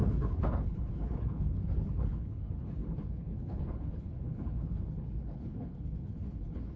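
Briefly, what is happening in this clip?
Passenger train running along the line, heard from its rear observation car: a steady low rumble of wheels on rails with occasional sharper clacks.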